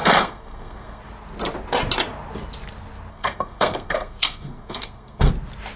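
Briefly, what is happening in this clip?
Irregular clicks, knocks and rattles of plastic spring clamps being picked up and handled, with a few louder knocks scattered through.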